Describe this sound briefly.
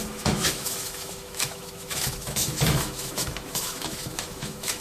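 Bread dough being handled by hand while cheese is worked into it: a few irregular dull thumps and knocks of dough and hands on a board, with small handling noises between them.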